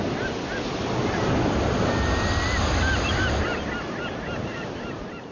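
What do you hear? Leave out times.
Surf and wind rushing, with a flock of waterfowl calling over it in quick runs of short notes.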